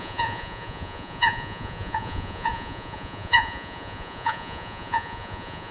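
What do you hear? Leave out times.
Wild birds calling.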